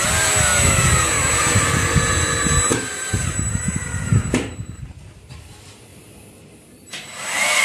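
Cordless drill-driver driving screws into a wall: the motor whine falls in pitch as each screw bites in. A first long run lasts about four and a half seconds with a couple of clicks, then a short second run comes near the end.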